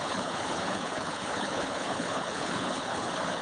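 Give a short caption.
Muddy floodwater rushing across a low bridge and pouring over its edge: a steady, even rush of water.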